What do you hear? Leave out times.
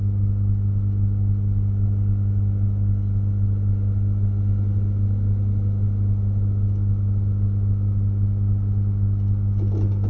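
Steady low electrical hum that never changes.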